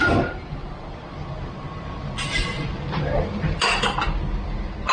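Cookware and utensils clattering in a kitchen: a loud clatter at the start, then three more sharp knocks spread over the next few seconds.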